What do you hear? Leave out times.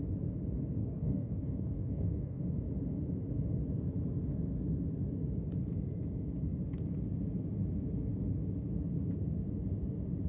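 Jet airliner cabin noise: a steady, even rumble of engines and airflow heard from inside the cabin, with a faint thin high tone running under it.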